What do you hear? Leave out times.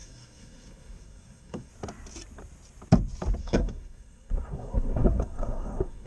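Clunks and knocks of gear being handled against a plastic fishing kayak's hull.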